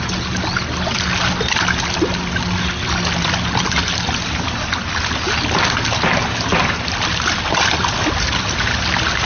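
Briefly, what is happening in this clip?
Small waves lapping and trickling among shoreline rocks and a wooden dock, with many small ticks and splashes over a low steady hum.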